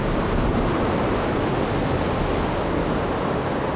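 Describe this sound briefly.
Rain-swollen river running fast and muddy: a steady rush of flowing water, with wind rumbling on the microphone. A few brief high chirps come through at intervals.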